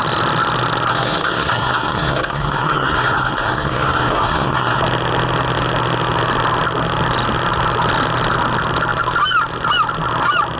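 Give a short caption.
Geese honking repeatedly.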